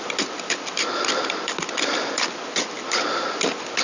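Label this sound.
ice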